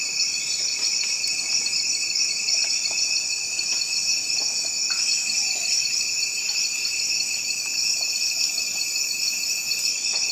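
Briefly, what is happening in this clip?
Steady chorus of tropical forest insects, a continuous high trilling in two pitch bands.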